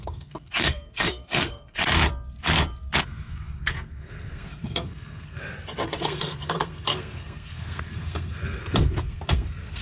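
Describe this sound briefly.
Ratchet wrench clicking in short runs as the exhaust X-pipe flange bolts are loosened.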